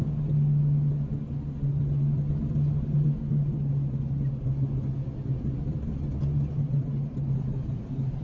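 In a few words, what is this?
vehicle engine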